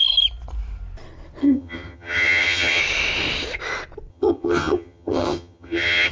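Hand whistles blown into cupped hands. The first is a loud, clear, steady high whistle lasting about a second. After it come breathy, airy attempts with only a faint tone and a few short puffs.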